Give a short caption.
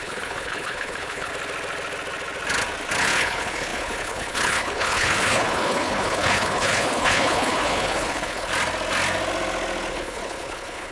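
Fiat 55-66 DT tractor's diesel engine running steadily at idle.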